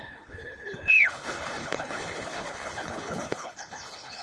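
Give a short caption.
Domestic pigeons' wings flapping and clapping as the flock circles and lands.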